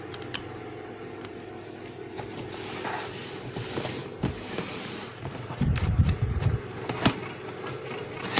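A cardboard box being opened by hand: rubbing and scraping on the cardboard, a few sharp clicks and snaps, and low thumps from about halfway as the flaps are pulled open, over a steady low hum.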